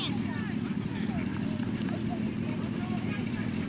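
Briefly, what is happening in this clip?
Steady drone of a fire brigade's portable fire pump engine running during a competition run.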